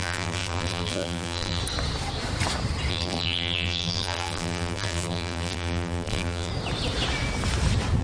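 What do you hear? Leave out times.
Wood fire crackling with scattered sharp pops as round logs are knocked and laid onto it. Birds sing in the background.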